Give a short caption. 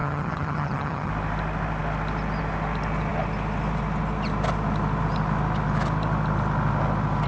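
A steady motor-like hum and rumble that slowly grows louder.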